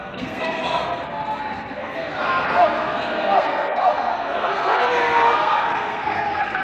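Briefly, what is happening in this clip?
Live dodgeball rally in a large gym: players calling and shouting to each other, with repeated thuds of rubber balls being thrown, hitting and bouncing on the hard court floor, all echoing in the hall.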